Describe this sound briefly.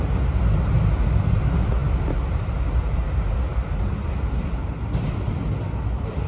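Running noise inside a moving JR 721-series electric train.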